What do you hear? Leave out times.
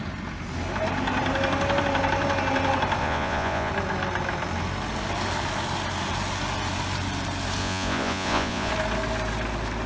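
Bobcat E55 mini excavator's diesel engine running steadily while the hydraulics slew the upper structure around, with a mid-pitched whine that comes and goes.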